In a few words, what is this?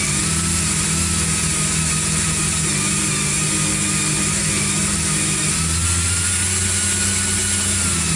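rotary tool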